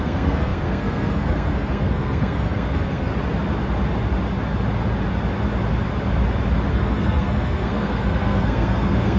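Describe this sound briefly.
State Railway of Thailand NKF-class diesel railcar set running into the station and past the platform, its diesel engines giving a steady low drone under wheel and rail noise. It grows louder as the train draws alongside.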